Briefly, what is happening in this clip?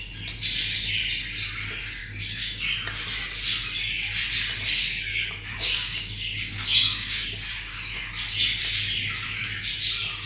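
Many small birds chirping and chattering together in a dense, irregular stream of short high chirps, over a steady low hum.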